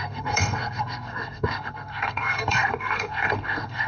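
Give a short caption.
Kitchenware clinking and knocking: a spoon stirring and tapping in a ceramic mug while a saucepan of hot milk is handled beside it, in a run of irregular clinks over a low steady hum.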